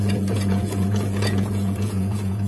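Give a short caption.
LG HB-152CE bread maker kneading dough.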